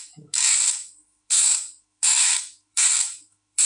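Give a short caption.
Strummer MT-650 Microspline rear hub's freehub spun by hand in quick repeated flicks: about eight short bursts of loud, tightly spaced ratchet clicking, each dying away as the spin slows.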